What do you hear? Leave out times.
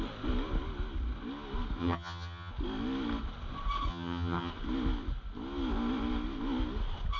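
250 cc racing motorcycle engine revving up and down over and over as it is ridden hard through the course, with a steady low rumble underneath.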